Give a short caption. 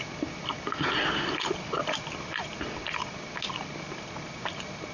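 A person chewing a piece of advent-calendar chocolate close to the microphone, with scattered small mouth clicks and crunches.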